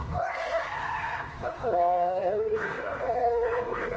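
Several young men yelling and screaming together, long drawn-out wordless calls whose pitch slides up and down, two voices at times overlapping.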